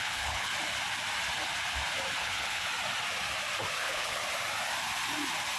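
Artificial garden waterfall splashing over rocks: a steady, even rush of falling water.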